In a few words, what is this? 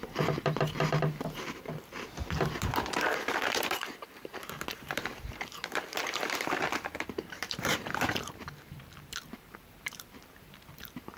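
chewing snack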